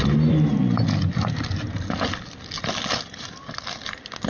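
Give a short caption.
Footsteps crunching and scraping over loose stone rubble, with dry branches crackling and rustling in a carried bundle.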